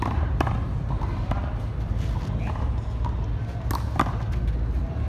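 A small rubber handball being bounced and struck by hand against a concrete wall: a few sharp smacks, the loudest two close together about four seconds in, over a steady low rumble.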